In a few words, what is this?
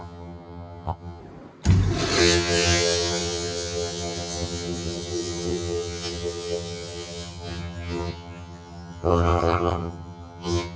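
urinal flush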